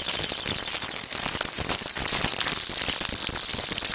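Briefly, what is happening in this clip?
Sped-up time-lapse room sound of a busy dining area: a dense hiss crowded with quick clicks and clinks of glasses and tableware.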